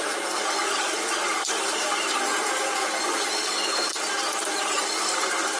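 Steady hiss of background room noise, broken by two short sharp clicks about two and a half seconds apart.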